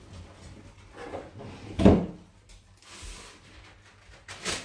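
A kitchen drawer knocks shut about two seconds in, then a sheet of baking paper rustles as it is handled near the end.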